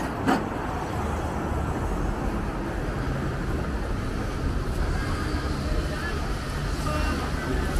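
Street ambience dominated by a steady low rumble of road traffic, with one sharp click about half a second in.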